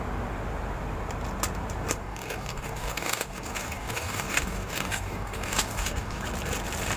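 Plastic courier mailer being torn open and crinkled by hand: a run of irregular crackles and tearing sounds starting about one and a half seconds in.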